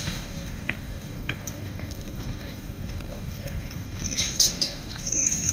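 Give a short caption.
Small birds chirping on and off with short high chirps.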